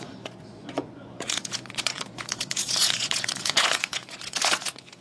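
Foil wrapper of a trading card pack crinkling and tearing as it is ripped open by hand, starting about a second in, after a couple of light clicks.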